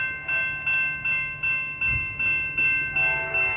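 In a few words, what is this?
crossing bell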